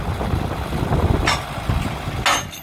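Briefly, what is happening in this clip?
Diesel engine of a Morooka MST800 tracked carrier running.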